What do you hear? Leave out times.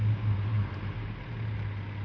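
1951 Studebaker Champion's flathead six-cylinder engine idling steadily, a low even hum.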